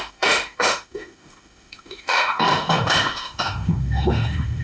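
Metal spoon clinking against a glass bowl while stirring dry gram flour and spices, about two or three clinks a second, stopping briefly, then a few more. From about two-thirds of the way in, a faint low steady hum comes in underneath.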